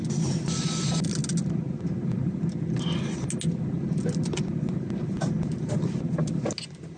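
Skincare packaging and containers handled close to the microphone: a brief rustle, light clicks and taps, and one sharp click about three and a half seconds in, over a steady low hum that drops away near the end.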